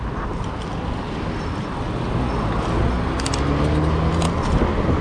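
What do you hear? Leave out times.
City street traffic with motor vehicles passing, growing louder, with a low engine tone rising in pitch and a few sharp clicks.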